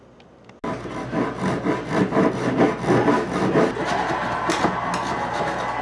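Handsaw cutting through a pine board with quick back-and-forth strokes, starting suddenly about half a second in.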